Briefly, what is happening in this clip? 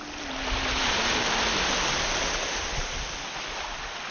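Outboard motor on an inflatable dinghy running at a steady pitch as it speeds over water, with water rushing along the tube.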